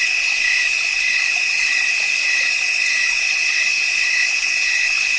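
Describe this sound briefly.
Steady night chorus of calling insects and frogs.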